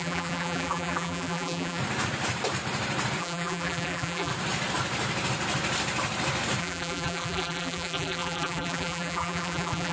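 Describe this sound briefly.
Band sawmill running with a loud, steady machine hum.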